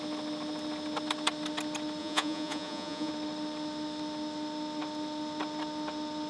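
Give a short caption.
Steady electrical hum from an electric heat-treating furnace.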